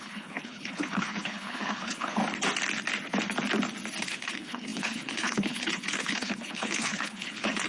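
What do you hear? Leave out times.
Blocks of dyed gym chalk being crushed and crumbled between the fingers: a dense, continuous crunching and crackling of many small breaks.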